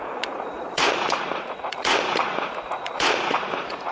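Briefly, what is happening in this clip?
Pistol shots fired one at a time at a steady pace.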